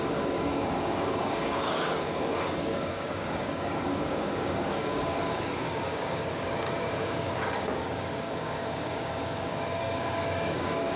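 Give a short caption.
Table-mounted router spinning a chamfer bit at full speed through a cut.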